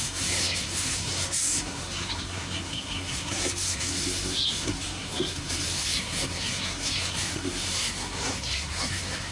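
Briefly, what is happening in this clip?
Pencil lead scratching on paper in short strokes.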